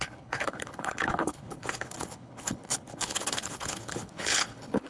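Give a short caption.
Plastic treat packaging crinkling and rustling as it is handled, with sharp clicks.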